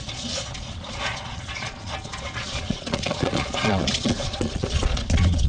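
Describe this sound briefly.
Irregular taps and clatter of live catch in a plastic basin.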